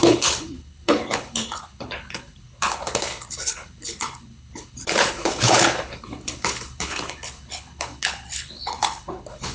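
Plastic food containers and lids clicking and knocking together as they are handled and pulled apart. There is a sharp knock just after the start and a longer clatter about halfway through.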